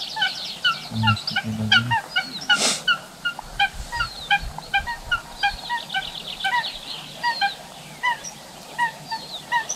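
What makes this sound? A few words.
animal calls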